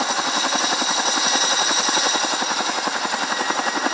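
Boeing Chinook tandem-rotor helicopter close overhead: rapid, even blade chop from its twin rotors, about a dozen beats a second, over a steady high turbine whine from its turboshaft engines.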